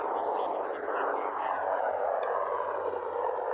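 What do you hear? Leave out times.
Military helicopter flying over a firing range.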